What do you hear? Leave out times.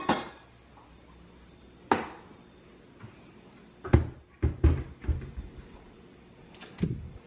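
Stainless steel pot and its glass lid clanking on a granite counter, mixed with knocks and duller thumps of kitchen cabinet doors and contents being handled: a handful of separate knocks.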